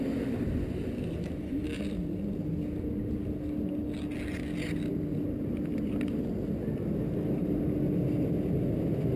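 A snow scooter's runners sliding over packed snow: a steady, low rumbling scrape with a faint hum under it. There are short hissing scrapes about two seconds in and again around four to five seconds in.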